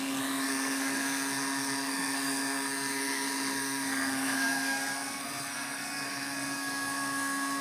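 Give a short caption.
Radio-controlled MD 500 scale model helicopter in flight: a steady high whine from its motor and rotors.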